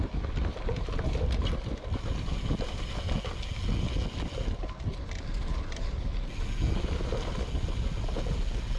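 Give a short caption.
Carbon gravel bike ridden over dirt forest singletrack: tyres rolling over dirt, leaves and roots, with the bike rattling and wind rushing on the microphone.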